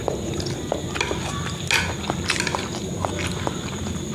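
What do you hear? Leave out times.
A person eating chicken noodles with chopsticks: chewing and slurping noodles, with small clicks from the chopsticks on the plate.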